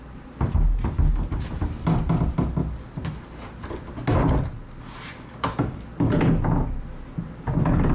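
Heavy wooden sliding barn door being handled on its overhead rail: a run of sharp knocks and thuds, then three longer rumbling stretches as the door is pushed along the track on its hanger wheels.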